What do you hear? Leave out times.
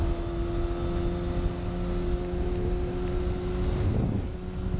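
Kawasaki ZX10R superbike's inline-four engine cruising at steady revs.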